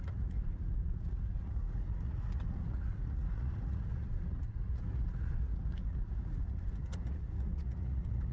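A car driving on the road, heard from inside the cabin: a steady low rumble of engine and tyre noise.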